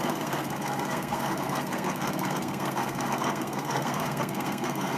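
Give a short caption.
Cine film projector running steadily, a continuous mechanical whirr with no other sound.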